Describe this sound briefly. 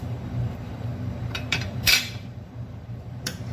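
A spoon clinking and scraping against a soup pot as the soup is scooped and stirred: a handful of separate clinks.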